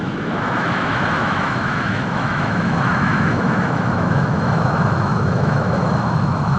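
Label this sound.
jet aircraft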